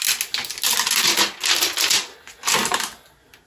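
Protective plastic film being peeled off a graphics card's metal backplate: a rapid crackling that stops about two and a half seconds in.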